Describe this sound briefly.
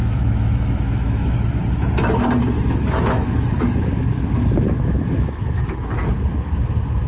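Hitachi ZX130-5N hydraulic excavator digging in sand.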